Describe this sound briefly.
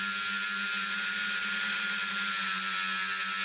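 The electric motors and propellers of an F550 hexacopter whirring steadily in flight, heard up close from the airframe. The whine shifts slightly up and down in pitch over a constant low drone, with a steady high tone above it.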